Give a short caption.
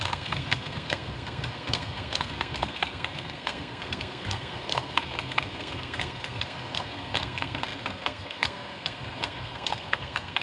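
Hornby OO gauge model APT train running past on the track.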